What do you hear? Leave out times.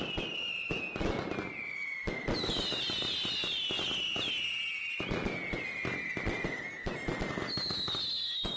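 Bonfireworks Earcatcher fireworks cake firing shot after shot of screaming whistles, each falling in pitch and overlapping the next, amid rapid pops and crackling.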